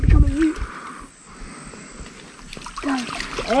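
A barramundi splashing and thrashing in shallow water as it is released by hand, loudest in the first half-second, then only a faint water sound.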